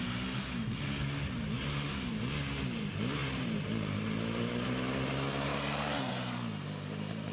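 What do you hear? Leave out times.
Demon 160cc single-cylinder four-stroke pit bike engine fitted in a mobility scooter, being bump-started.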